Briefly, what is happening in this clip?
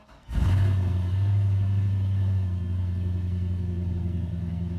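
Chevrolet LQ4 6.0-litre V8 starting.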